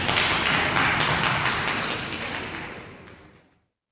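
Congregation applauding in a church, many overlapping claps with reverberation, the sound fading away to nothing about three and a half seconds in.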